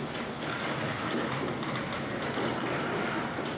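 Marker writing on a whiteboard, a run of short scratchy strokes over a steady classroom room hum.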